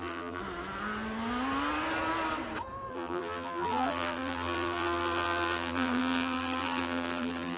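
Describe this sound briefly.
Piaggio Ape three-wheeler's small engine running hard at high revs up the hill-climb course, loud and continuous.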